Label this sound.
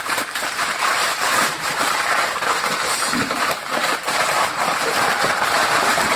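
paper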